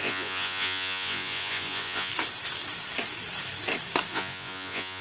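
Onion and tomato sabji sizzling in a kadhai as a spatula stirs it, with scattered scrapes and clicks of the spatula against the pan.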